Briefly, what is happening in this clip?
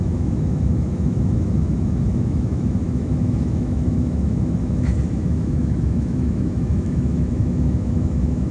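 Jet airliner cabin noise while climbing after takeoff: a steady rumble of the engines and the air outside, with a faint steady hum.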